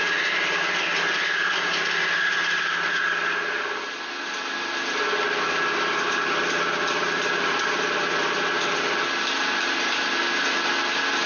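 Small milling machine running and cutting the side of a metal disc under flood coolant: a steady machining whine with several held tones. About halfway through it briefly drops in level, then comes back at a changed pitch.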